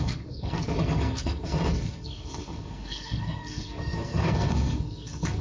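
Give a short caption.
Pots, dishes and utensils being handled during cooking: irregular clinks and knocks, a few louder clatters among them.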